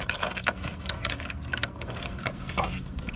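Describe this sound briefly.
A stone lifted with serrated metal tongs out of a plastic bucket of vinegar and baking soda solution: liquid sloshing and dripping.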